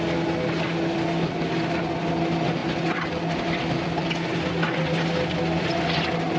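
Skid steer's diesel engine running steadily under load while it pushes a box grader through the dirt, with a few short scrapes and clicks from the grader working the soil.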